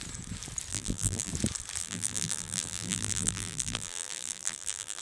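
Footsteps crunching through fresh snow at a walking pace, about two steps a second, stopping about three and a half seconds in. Fainter crackling and crunching goes on after the steps stop.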